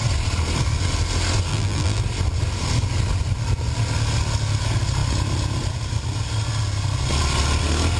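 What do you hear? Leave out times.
Dirt bike engine running under load while riding.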